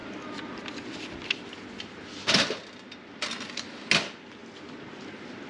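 A few short, sharp knocks and clacks, the loudest about two seconds in and two more a second or so later, over a steady background hum.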